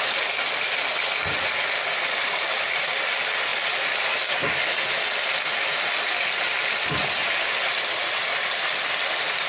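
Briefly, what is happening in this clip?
Chicken drumsticks and onions sizzling in oil in a stainless steel pot.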